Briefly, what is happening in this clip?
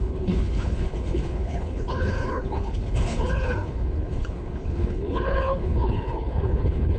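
Steady low rumble of a moving Amtrak passenger train heard from inside the coach, with other passengers' voices in the background.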